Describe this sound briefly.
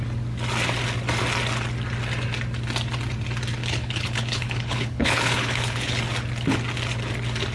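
Plastic bags holding hair bows crinkling and rustling as they are handled and sorted.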